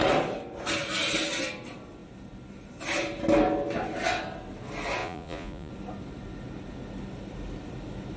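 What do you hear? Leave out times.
Metal knocking and scraping as a diffusion pump's core is worked loose and lifted out of its steel pump body.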